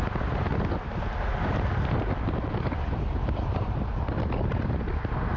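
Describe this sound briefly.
Steady wind rush buffeting the microphone over the road noise of a moving vehicle.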